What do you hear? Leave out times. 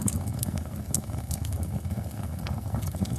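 Wood fire burning in a fireplace: a steady low rumble of flames with frequent sharp crackles and pops.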